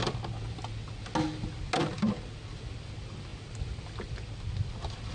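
A small boat being paddled, with a steady low rumble and a few sharp knocks against the boat, the loudest about one to two seconds in.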